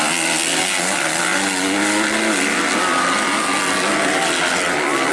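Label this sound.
motocross bike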